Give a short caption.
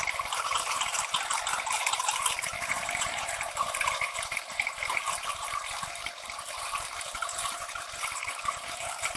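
Face-milling cutter on a metal planer mill cutting along a long metal bar, a steady spraying hiss of the cut and flying chips with a faint steady tone underneath.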